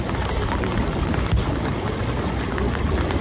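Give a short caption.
Steady patter of falling or running water.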